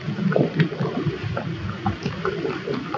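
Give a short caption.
Rainwater trickling and dripping, with many small, irregular drips.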